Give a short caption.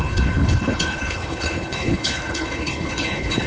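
Railroad crossing bell ringing with rapid, evenly repeated strikes.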